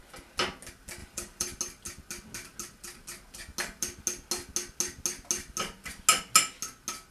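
Fork beating pancake batter in a ceramic bowl: fast, even clicking of metal against the bowl, about five strokes a second, faint at first and louder from about half a second in.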